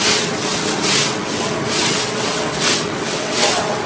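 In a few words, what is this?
cleaver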